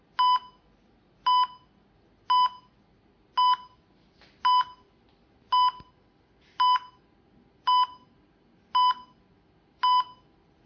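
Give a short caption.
Operating-room patient monitor giving its pulse beep.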